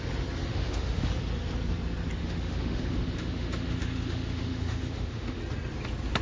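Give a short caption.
Steady low rumble of a running engine.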